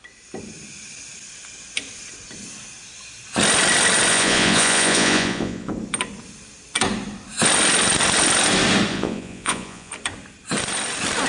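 Pneumatic impact wrench hammering in several spells of one to two seconds with short spurts between them, starting about three and a half seconds in. It is running a nut down on the pinion of a GM 8.5 ten-bolt axle to draw the yoke onto the pinion.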